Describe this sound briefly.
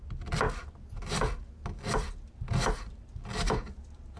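Kitchen knife dicing an onion on a wooden cutting board.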